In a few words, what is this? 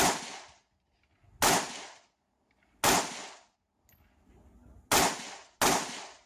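rifle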